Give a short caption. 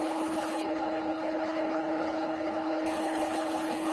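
Simulated CNC lathe machining sound: a steady hum of a few fixed tones.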